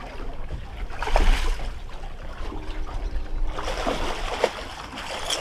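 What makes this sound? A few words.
fish splashing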